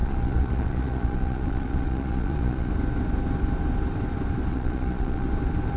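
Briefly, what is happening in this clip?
Helicopter engine and rotor noise heard from aboard: a steady deep rumble with a constant whine over it.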